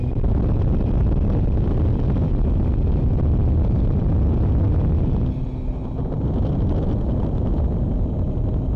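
Heavy wind buffeting on the microphone of a moving Simson Duo, with its small two-stroke engine running steadily underneath; the engine note comes through more clearly about five and a half seconds in. The sound cuts off suddenly at the end.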